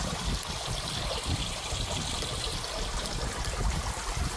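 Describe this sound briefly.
Small mountain stream trickling over rocks, faint and steady, with a low rumble underneath.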